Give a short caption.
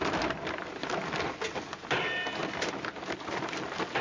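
Charcoal briquettes being poured and tipped into the Weber Summit Kamado's firebox: a dense, irregular clatter of many small knocks.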